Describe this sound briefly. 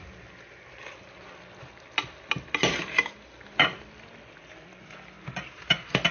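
A metal utensil stirring fresh spinach in a stainless steel saucepan, clinking and scraping against the pot a dozen or so times, over a steady low sizzle of food cooking on the stove.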